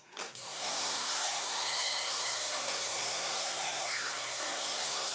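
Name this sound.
vacuum cleaner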